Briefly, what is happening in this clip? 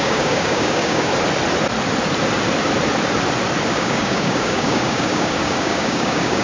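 Stream water running steadily over rocks, an even wash of noise without breaks.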